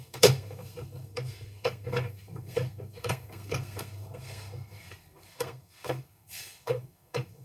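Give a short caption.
Screwdriver and hands working on the plastic housing of a CNY portable embroidery machine: scattered clicks, knocks and plastic rattles as the side cover's screws are undone and the cover is taken off.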